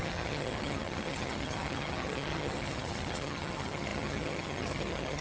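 Busy city street in the rain: a steady low rumble of traffic under an even wash of rain and street noise, the rumble easing after about three seconds.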